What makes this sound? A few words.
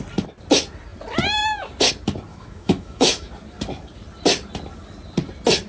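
cat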